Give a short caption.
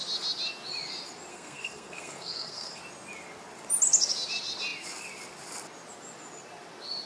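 Birds calling in the trees.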